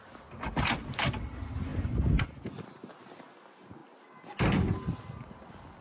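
Hard knocks and clunks in a van's rear load floor: three sharp knocks in the first two and a half seconds, then one loud thump a little after halfway.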